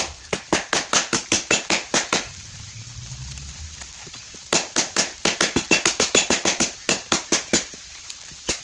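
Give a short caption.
Tramontina machete chopping into a fallen log.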